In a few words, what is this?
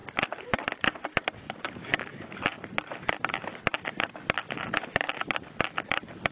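footsteps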